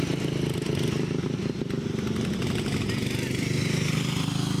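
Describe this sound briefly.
Several modified-flathead dirt-track karts running on the track, their small engines droning continuously. The pitch shifts as the karts lap.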